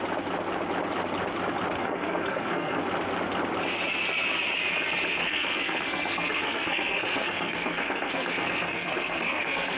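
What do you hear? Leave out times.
Aultman-Taylor engine running steadily with a rapid, even beat while belted to a sawmill.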